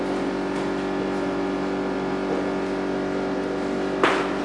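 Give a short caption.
A steady hum made of several pitched tones.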